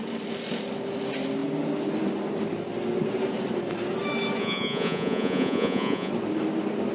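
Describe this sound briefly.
Inside an Irisbus/Renault Agora L articulated natural-gas city bus under way: its engine drones steadily over road noise.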